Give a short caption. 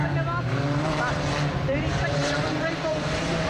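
Engines of saloon race cars running hard around a dirt speedway oval, the engine note rising and falling repeatedly as they power on and lift off.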